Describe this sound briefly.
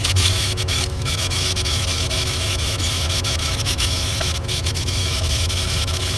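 Sandpaper rubbing against a black walnut wand turning on a wood lathe, an irregular scratchy hiss over the lathe's low steady motor hum.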